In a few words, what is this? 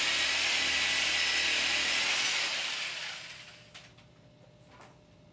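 power saw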